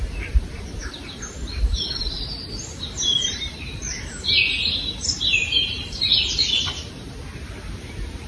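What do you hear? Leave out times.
Birds chirping and singing in repeated short bursts of high chirps and trills, over a faint low rumble.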